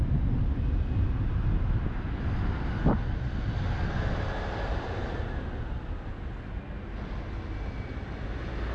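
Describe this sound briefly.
A car driving along a road, with a steady low rumble of tyres and engine.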